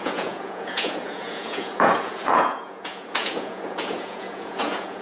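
Cast iron skillet set down on a wooden board: two heavy knocks about half a second apart, the second ringing briefly, with lighter clicks and knocks around them.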